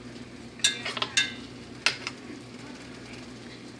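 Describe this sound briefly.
Sharp metallic clanks and clinks of cookware and utensils knocking against a pot on the stovetop.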